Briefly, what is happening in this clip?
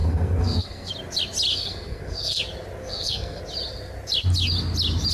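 Small songbirds chirping in the garden.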